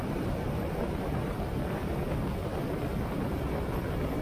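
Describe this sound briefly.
Harley-Davidson Sportster 883's air-cooled V-twin engine running steadily on the move, mixed with constant wind rush over a helmet-mounted camera's microphone. The sound stays even throughout, with no shifts or revving.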